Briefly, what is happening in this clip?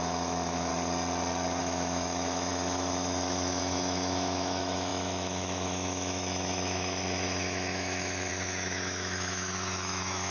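Valmet farm tractor's diesel engine running hard under heavy load as it pulls a weighted trailer in a tractor pull.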